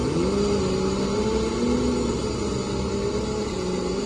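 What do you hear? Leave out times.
Small electric winch, run off a Milwaukee tool battery, whining under load as it pulls a car up onto a trailer.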